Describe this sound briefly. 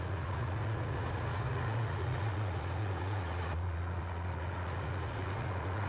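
Heavy diesel engine of a crawler bulldozer running hard and steadily under load.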